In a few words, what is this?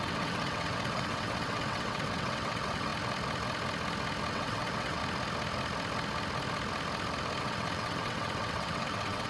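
diesel engine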